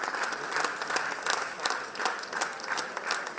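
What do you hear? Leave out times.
Audience applauding.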